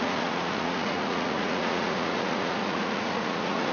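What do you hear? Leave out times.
Steady city ambience: a constant wash of distant road traffic noise, with no distinct events.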